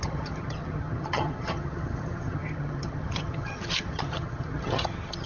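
Light metallic clicks and taps as a hand tool works at the set screws of an antenna mast base, scattered irregularly, over a steady low hum.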